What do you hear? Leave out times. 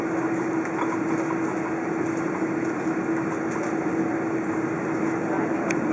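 Steady cabin noise inside an Airbus A330 airliner during taxi: engines and air conditioning running with a steady hum, broken only by a few faint clicks.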